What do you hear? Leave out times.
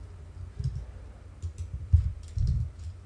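A few irregular clicks and light taps at a computer.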